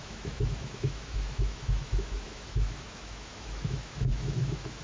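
Irregular low thumps over a steady low hum, the strongest about four seconds in.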